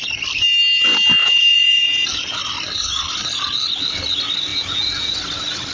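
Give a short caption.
Wind buffeting the microphone over the Honda CB Shine's single-cylinder engine as the motorcycle accelerates at speed.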